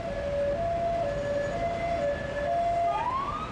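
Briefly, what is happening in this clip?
Police car siren (RGS MCS-32 on a 2017 Peugeot 308 SW) changing through its tones.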